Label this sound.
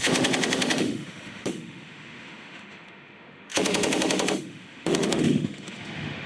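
machine gun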